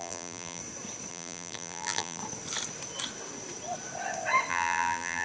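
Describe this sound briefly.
Forest ambience.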